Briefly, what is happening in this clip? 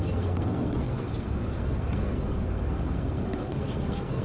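Chalk writing on a blackboard: faint scratching strokes and light taps as words are written out, over a steady low hum.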